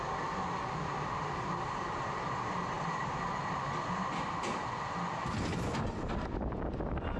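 Free fall tower ride high on the tower: a steady mechanical hum with noise from the air around the microphone. About five seconds in it changes abruptly to a louder, deeper rush of noise.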